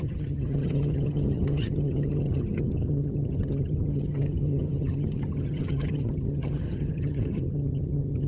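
Wind buffeting the camera microphone: a steady low rumble, with a few faint taps over it.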